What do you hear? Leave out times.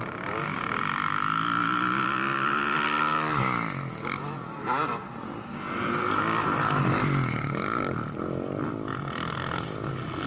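Several motocross bikes revving hard and passing one after another, engine pitch climbing and dropping with throttle, over a steady high engine note from bikes farther around the track.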